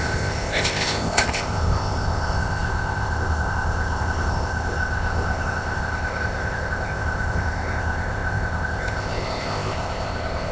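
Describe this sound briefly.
Railroad tank cars rolling slowly past during yard switching, their steel wheels squealing thinly on the rails. There are sharp bangs of couplers and slack a few times.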